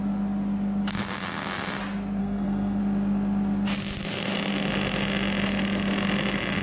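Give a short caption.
MIG welder (Hobart Handler 210 MVP) welding a steel angle-iron frame, the arc giving a frying crackle in three runs.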